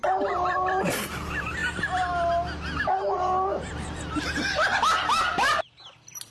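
A dog howling with its head raised, long drawn-out cries that bend up and down, a sort of 'hello'. The howl cuts off suddenly about six seconds in, leaving quieter bird chirps from barnyard fowl.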